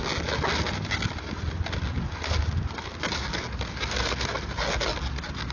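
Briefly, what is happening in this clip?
Latex modelling balloons being handled and twisted together, rubbing and squeaking against each other in several short sharp scrapes, over a steady low rumble.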